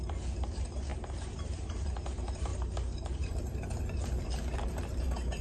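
Wire balloon whisk stirring dry flour, salt and baking soda in a glass bowl: a soft, steady swishing through the flour with many small, quick ticks as the tines touch the glass.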